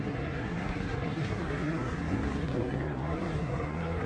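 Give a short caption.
Motocross dirt bike engine revving hard, its pitch rising and dropping again and again as the rider works the throttle and shifts gears at race pace, heard from on board the bike.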